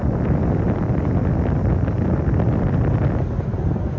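Wind buffeting the microphone aboard a moving motorboat, a steady rush with the boat's engine and water noise underneath.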